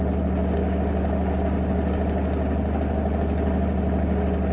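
Bedini SG pulse motor running steadily: its spinning magnet wheel, pulsed by the drive coil, makes a constant hum with a fast, even pulse.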